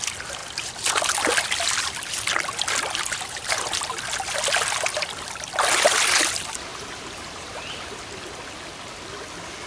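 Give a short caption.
Shallow creek trickling over rocks, with scattered small clicks of gear being handled.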